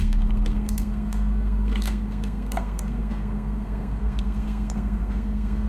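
Scattered clicks of a computer keyboard and mouse, a few separate keystrokes and button presses, over a steady low hum.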